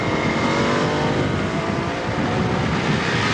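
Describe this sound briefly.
Motorcycle engines running on the move.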